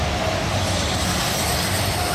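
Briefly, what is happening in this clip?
Lowrider cars running on an indoor arena floor, a steady low engine din mixed with crowd chatter that echoes in a large hall.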